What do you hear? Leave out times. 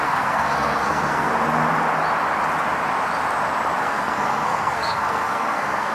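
Steady rushing background noise, with faint high chirps of small birds now and then.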